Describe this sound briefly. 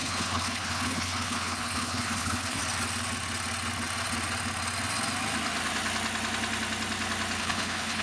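2000 Ford SVT Contour's 3-litre V6 (Escape block, Cougar 2.5 heads, SVT cams) running, its speed stepping up and down several times, with the engine knock the owner is demonstrating.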